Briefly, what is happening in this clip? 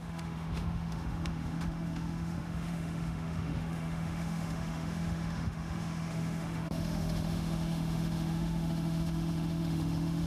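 Porsche 911 GT3 flat-six with an Akrapovič exhaust revving hard.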